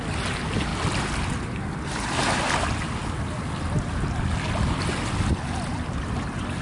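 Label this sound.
waves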